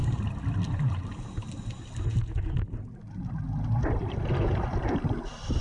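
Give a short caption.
Underwater gurgling of a scuba diver's exhaled bubbles rushing past the camera.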